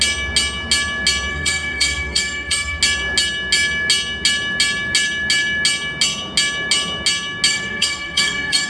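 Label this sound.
crossing bell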